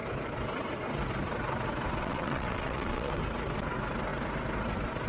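Steady engine and tyre noise of a vehicle driving slowly along an unpaved road.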